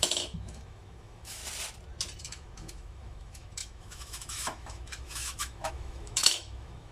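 Vegetable peeler scraping the skin off a lotus root in short, irregular strokes, with a sharper click about two thirds of half a second in and another near the end.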